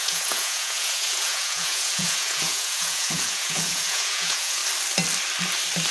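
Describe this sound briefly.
Sliced sausage, mushrooms and onions sizzling in a hot granite-coated pan while a wooden spatula stirs them: a steady frying hiss with frequent short scraping strokes of the spatula against the pan.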